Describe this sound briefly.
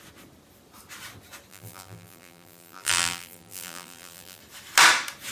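Bottom panel of an Alienware 16X Aurora laptop being pried off with a plastic pry tool: its plastic clips snap loose in a handful of sharp clicks.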